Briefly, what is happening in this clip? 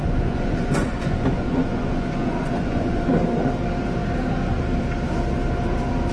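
Steady machinery drone with a constant whine, like a running appliance or ventilation unit, and a few light clicks and taps of parts being handled.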